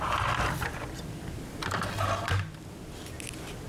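Jada 1/24 scale die-cast model car being handled: a hinged part swung with a clatter of small clicks, twice, the second ending in a sharp snap about two and a half seconds in.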